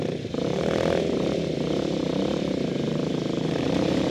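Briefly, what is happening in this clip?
Dirt bike engine running steadily while riding, recorded from on the bike. Its note shifts a little with the throttle.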